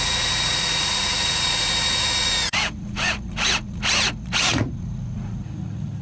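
Drill-driver running at steady high speed, a whine as it bores a pilot hole into a wooden batten, cutting off about two seconds in. It then drives a wood screw into the hole in five short bursts of the trigger.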